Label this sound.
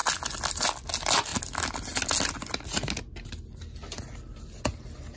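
card pack wrapper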